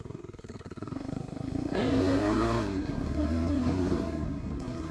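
Suzuki DR650's single-cylinder four-stroke engine running under way on a dirt trail, its revs rising about two seconds in and then easing back off.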